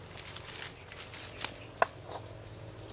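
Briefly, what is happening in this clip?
Footsteps on loose stones and leaf litter.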